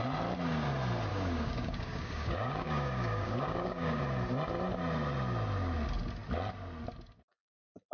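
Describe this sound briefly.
Bentley Bentayga's 6-litre twin-turbo twelve-cylinder engine being revved again and again, heard at the exhaust tips.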